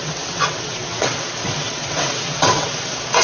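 Sliced onions sizzling in oil in a metal kadai as they are sautéed, with a metal spatula scraping and knocking against the pan as it stirs. A steady hiss runs throughout, and the spatula strokes come a few times, the loudest two in the last second and a half.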